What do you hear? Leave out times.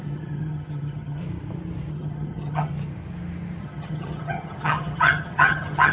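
Dog barking.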